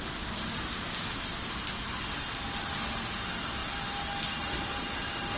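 Steady rain falling, a faint even hiss with scattered drips, and a faint steady tone joining about halfway through.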